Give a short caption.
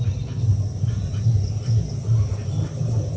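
Pencil scratching on paper in short, irregular shading strokes, over a steady low rumble.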